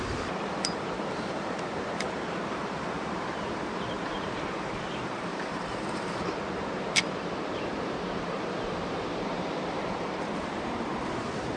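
Steady rushing of a fast-flowing river, with a few sharp clicks, the loudest about six and a half seconds in.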